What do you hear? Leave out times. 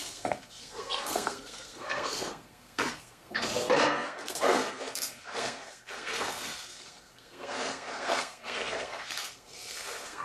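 A cat meowing several times in short, wavering calls, mixed with brief knocks and rustles.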